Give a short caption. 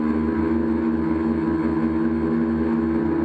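Tricopter's three motors and propellers buzzing in flight, heard through its onboard camera.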